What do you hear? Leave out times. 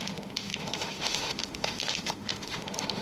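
Gloved fingers rubbing and pressing clear plastic transfer paper onto a cut vinyl stencil, with irregular crinkling and crackling of the plastic sheets.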